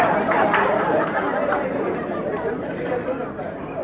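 Indistinct overlapping chatter of people talking in a hall, with no clear words, fading steadily quieter.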